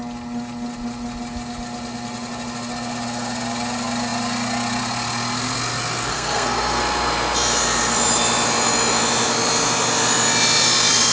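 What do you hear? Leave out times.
Small electric power tool running steadily, with a hum under a harsh rasping as its spinning abrasive works against the restored shovel.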